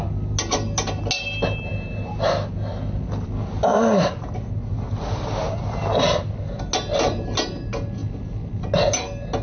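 Hand wrench working the nuts and bolts on a steel exhaust pipe flange, with irregular metal clicks and clinks as the joint is tightened.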